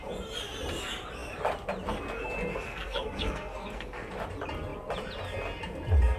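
Chickens clucking, with short high chirps in the middle and a low thump near the end.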